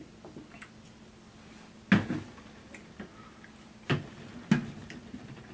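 Close-miked eating of crispy fried chicken: sharp crunches and mouth smacks, the loudest about one and a half seconds in, more about three and a half and four and a half seconds in, over a faint steady hum.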